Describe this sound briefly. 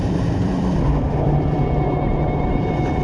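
Steady rush and splash of water as the bow of a Contest 29 sailboat drives through choppy waves under sail.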